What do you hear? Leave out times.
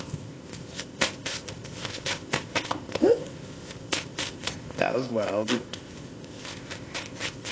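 A deck of cards shuffled by hand, an irregular run of quick card snaps and clicks.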